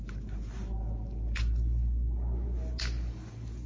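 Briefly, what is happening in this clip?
Fishing-lure heads and plastic skirts handled and set down on a tabletop: scattered sharp clicks and taps as the skirts are swapped on and off the heads.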